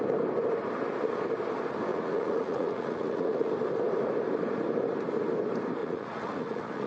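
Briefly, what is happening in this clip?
Steady road noise of a car driving on wet pavement in the rain.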